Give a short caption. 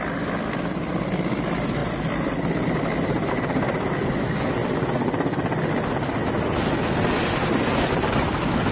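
Heavy transport helicopter running close overhead at lifting power with an SUV slung beneath it: a steady, dense rotor and engine noise.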